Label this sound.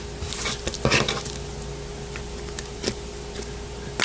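slime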